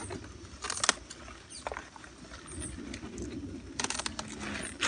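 Pruning shears snipping collard green stalks, a few short sharp cuts, with the big leaves rustling and crackling as they are gathered.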